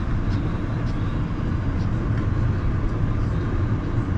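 Steady low machine hum with an even rushing noise inside a motorhome cabin.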